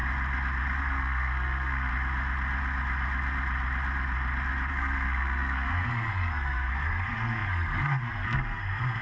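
Yamaha R6 inline-four sportbike engine idling steadily, then blipped several times from about six seconds in, the pitch rising and falling with each blip.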